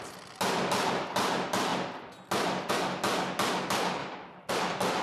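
Rapid series of about ten loud gunshots, fired irregularly two or three a second, each echoing off the surrounding buildings; the last shot comes shortly before the end and fades out.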